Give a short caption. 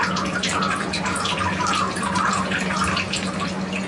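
Four kittens eating wet cat food from bowls: a continuous wet patter of chewing, licking and smacking, many small clicks overlapping. A steady low hum runs underneath.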